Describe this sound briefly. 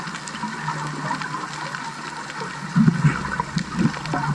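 Scuba diver breathing through a regulator underwater.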